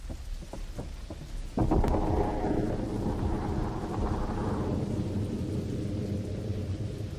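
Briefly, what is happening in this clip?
Thunderstorm: steady rain and rumbling.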